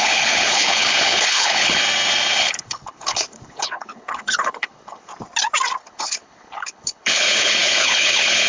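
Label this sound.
drill press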